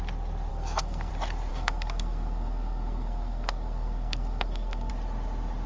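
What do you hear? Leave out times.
Ford F-250 Super Duty's 6.7-litre Power Stroke turbodiesel V8 idling, a steady low hum heard inside the cab. Scattered light ticks of rain land on the roof and windshield.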